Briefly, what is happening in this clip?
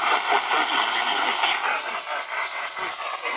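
Eton Traveller III portable radio's speaker playing weak AM reception on 870 kHz: a steady wash of static and noise with faint wavering whistles of interfering stations. The station audio is mostly buried.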